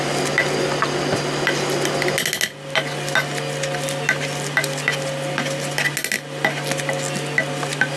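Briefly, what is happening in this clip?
Boiled potatoes being mashed with a plastic potato masher in a nonstick saucepan: repeated soft squishes and small clicks as the masher presses down and taps the pan, with three louder, harsher strokes spread through. A steady low hum sits underneath.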